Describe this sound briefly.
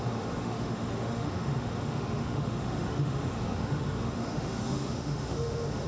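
Steady rumble of a Tobu Koizumi Line local electric train.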